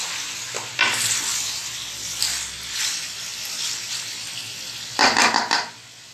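Beef and potato pieces sizzling in oil in a metal pot while a wooden spatula stirs and scrapes through them, frying the potatoes with the meat. A click about a second in, and a quick run of loud scraping knocks a little after five seconds.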